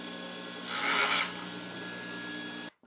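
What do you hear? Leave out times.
A power saw running with a steady hum.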